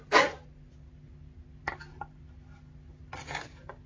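Handling noise from a metal violin-maker's thickness caliper being picked up and set against a violin's top plate to gauge the plate's thickness. It gives a short rustle about half a second in, a few light clicks around two seconds, and another brief rustle near the end, over a faint steady hum.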